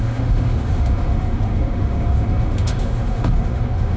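A car driving, with a steady low rumble, and a single sharp knock about three and a half seconds in.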